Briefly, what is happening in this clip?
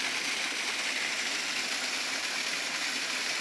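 Small waterfall: a thin stream of water pouring down a rock face into the rocks below, a steady rushing splash.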